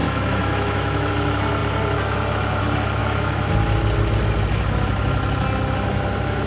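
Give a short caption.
1999 John Deere 250 skid steer's three-cylinder turbo diesel running while the machine drives down the trailer ramps.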